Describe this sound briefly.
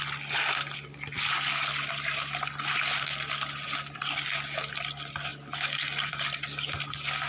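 Gloved hands mixing raw fish pieces with cooked rice in a basin: continuous, irregular wet squishing and rustling with small clicks as the pieces are turned over.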